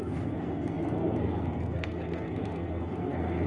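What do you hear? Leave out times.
Distant Sikorsky UH-60L Black Hawk helicopter approaching, a steady drone of its four-blade rotor and twin turbine engines.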